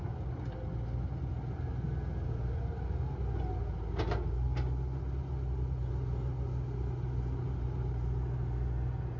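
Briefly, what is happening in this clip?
Diesel engines of a Komatsu HB205-1 hybrid excavator and a dump truck running steadily while the excavator digs and loads soil into the truck. A few sharp knocks and clatters come through.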